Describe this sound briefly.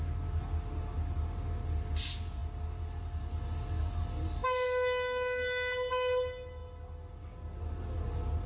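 Diesel locomotive running with a steady low rumble at the station.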